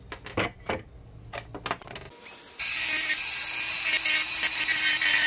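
A few knocks as the aluminium drive-unit housing is handled. Then, about three seconds in, a Dremel rotary tool with a router bit starts and runs steadily at high speed, grinding a little aluminium away from the housing.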